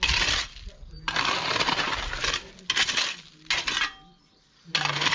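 Loose stone gravel crunching and clinking in several bursts of about a second each, with a quieter gap about two-thirds of the way through.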